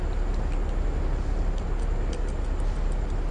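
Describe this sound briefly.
Steady, loud low rumble of a freight train standing at the platform, with faint light ticks scattered through it.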